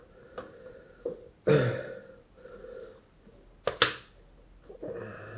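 Plastic snap-fit clips of an ASUS X541U laptop's case clicking into place as the palm rest is pressed down: a few light clicks and one sharp snap about four seconds in, with a loud breath about two seconds in.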